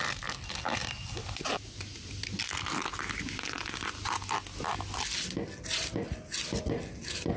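Crackling and tearing of dry bamboo leaves and bamboo-shoot husks being handled, then a knife shaving strips off a peeled bamboo shoot in a quick run of sharp scraping strokes.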